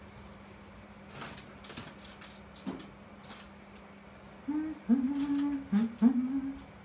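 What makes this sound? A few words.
humming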